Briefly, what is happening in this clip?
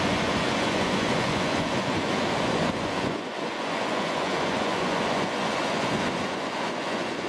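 Atlantic surf breaking on a sandy beach.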